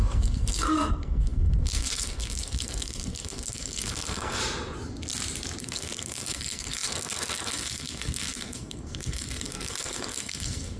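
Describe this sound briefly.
Rustling and crinkly scuffing of bedding and a corduroy plush toy being handled, in irregular bursts that grow fainter.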